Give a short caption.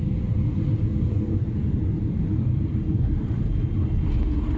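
Airliner cabin noise during landing: a loud, steady low rumble of engines and airflow heard inside the cabin.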